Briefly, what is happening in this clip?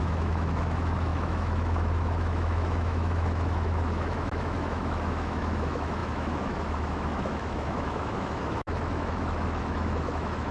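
Steady rushing outdoor noise.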